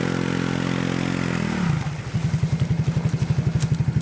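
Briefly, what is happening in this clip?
ATV engines working under load as quads churn through deep mud.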